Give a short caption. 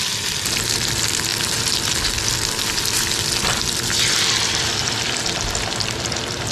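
Sausage pieces sizzling in a hot cast-iron skillet as they are stirred, with a few light taps of the utensil on the pan.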